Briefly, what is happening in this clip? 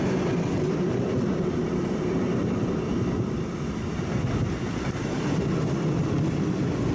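Container-laden flat wagons of a freight train rolling past at speed.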